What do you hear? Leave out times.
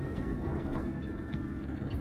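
Motorcycle being ridden at a steady road speed: a steady low rumble of engine and road noise.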